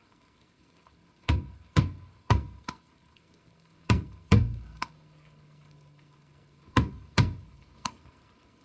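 A ball bounced repeatedly off a wall: sharp knocks in three quick runs of three or four hits about half a second apart, each run dying away, the first starting about one and a half seconds in.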